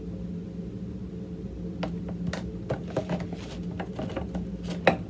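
Hands handling and folding a knitted piece and its yarn: scattered soft rustles and light clicks, busiest in the middle, with one sharper click near the end.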